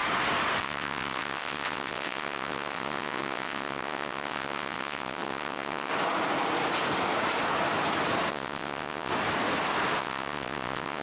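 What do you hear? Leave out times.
Steady rushing jet noise from a Lufthansa Embraer 190's two GE CF34-10E turbofans as the airliner passes low on final approach with its gear down, mixed with wind buffeting the microphone.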